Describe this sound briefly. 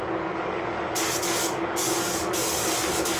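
Gravity-feed paint spray gun hissing with compressed air as black paint is sprayed on a van.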